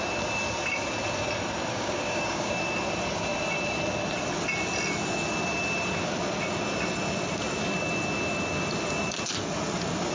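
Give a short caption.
Wine bottle labeling machine running: conveyor and drive motors with a steady high whine over a steady mechanical rush.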